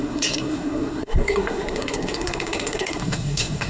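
A single sharp thump about a second in, then a wire whisk beating an egg in a china bowl: quick, even clicking of the wires against the bowl, about a dozen strokes a second, for just under two seconds.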